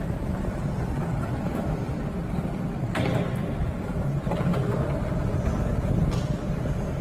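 Skateboard wheels rolling over a concrete parking-garage deck: a steady, loud rumble, broken by a few sharp clacks, the sharpest about three seconds in.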